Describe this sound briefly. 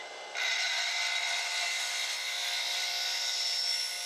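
Bench grinder grinding the point of a rebar awl during its initial sharpening.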